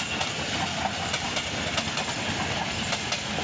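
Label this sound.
train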